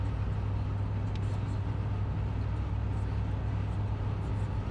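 Nissan Caravan's TD27 four-cylinder turbo-diesel pulling under heavy throttle, heard from inside the cab as a steady low drone mixed with tyre and road noise. The automatic gearbox has not yet shifted up.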